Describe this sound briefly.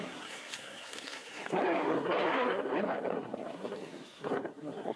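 Electric RC Humvee running on a three-cell LiPo, driven over gravel: a loud, noisy rush of tyres on gravel and wind on the microphone that swells and drops as the truck speeds up and slows, with brief whines from the motor.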